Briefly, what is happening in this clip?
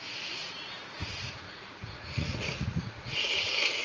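Noodles being slurped.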